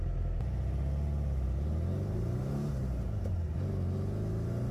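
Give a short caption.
Turbocharged air-cooled VW Beetle flat-four engine accelerating hard under load.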